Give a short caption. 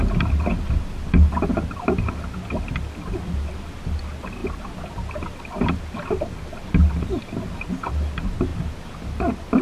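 Water lapping and slapping against the wooden hull of a small sailboat under way, in irregular knocks and swells.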